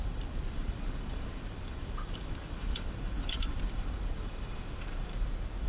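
Low wind rumble on the microphone high up a ship's mast, with a few short, sharp clicks and clinks of metal rigging hardware and climbing gear. The loudest is a quick double click a little past halfway.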